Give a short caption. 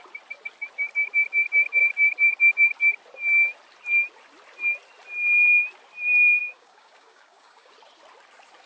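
Hoopoe lark singing.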